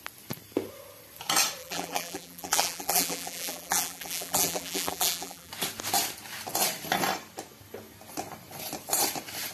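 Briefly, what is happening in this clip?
Slotted steel spatula scraping and knocking against a pan in quick, irregular strokes, stirring dried red chillies and fenugreek seeds frying in oil.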